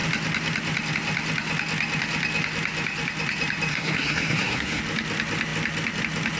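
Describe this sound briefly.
Broom brush tufting machine running, its tufting head punching bristle tufts into a plastic broom block with a fast, even rhythm of mechanical strokes over a steady hum.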